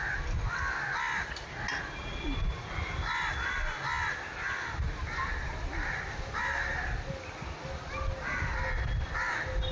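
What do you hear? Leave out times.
Crows cawing repeatedly in short calls, with an intermittent low rumble underneath.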